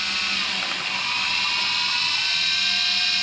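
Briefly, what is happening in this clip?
Small brushed DC motor driving a geared lathe spindle on a homemade turning head, running with a steady high whine during a light turning pass.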